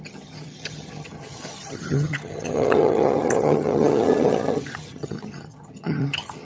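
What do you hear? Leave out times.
Close-up chewing and crunching of a Kit Kat wafer bar.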